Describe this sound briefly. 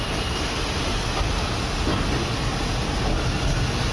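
Steady rumble inside the cabin of a Kominato Railway diesel railcar running along the line.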